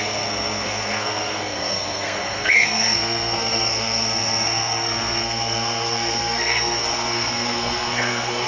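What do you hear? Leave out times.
A tricopter's three brushless motors and propellers run at low throttle on a test bench.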